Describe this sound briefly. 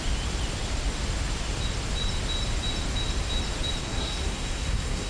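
Forest ambience.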